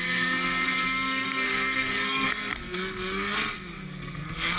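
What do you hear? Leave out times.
Car engine heard from inside the cabin, its revs rising and falling over and over with the throttle, with two quick drops in revs late on.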